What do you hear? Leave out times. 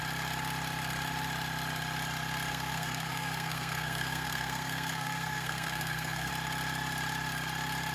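Small engine of a motorized pesticide sprayer running at a steady, unchanging speed while the spray lance is in use: a constant hum with a steady whine over it.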